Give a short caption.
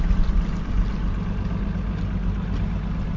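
Bass boat's outboard motor running at low speed while the boat is manoeuvred in against a wall.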